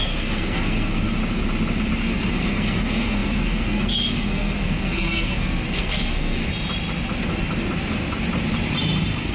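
Engine and road noise of a moving van, heard from inside the cab: a steady low rumble.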